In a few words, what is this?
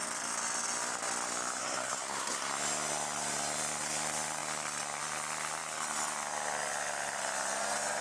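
paramotor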